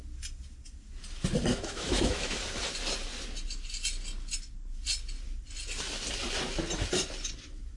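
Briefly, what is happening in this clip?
Copper tubes and fittings being lifted out of a cardboard box packed in bubble wrap: plastic rustling and crinkling, with metallic clinks and knocks as the tubes touch.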